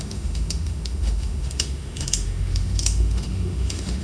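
Small, irregular plastic clicks and light rattles as the parts of a Transformers Human Alliance Leadfoot action figure are turned and snapped into place by hand, over a low steady hum.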